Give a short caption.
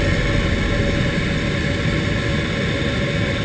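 Turner T40 light aircraft's piston engine and propeller droning steadily, heard inside the cockpit with a hiss of airflow, on the landing approach.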